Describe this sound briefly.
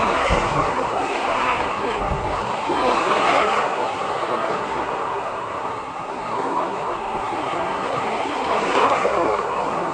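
Small waves lapping and breaking on a shallow shoreline, a steady wash with slight swells, and gusts of wind knocking on the microphone now and then.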